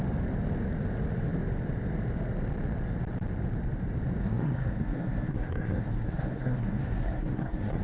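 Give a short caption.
A Suzuki Burgman 125 scooter's single-cylinder engine runs at low speed in heavy traffic, under steady wind rumble on the microphone.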